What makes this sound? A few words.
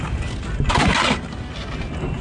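scraping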